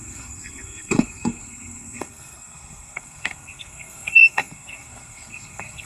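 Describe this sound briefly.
Insects chirring in a fast, steady trill, with a thin high whine alongside.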